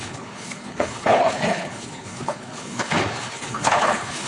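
Large sheets of thin flatbread rustling and tearing as plastic-gloved hands pull them apart. It comes in about four short bursts, with a knock about a second in.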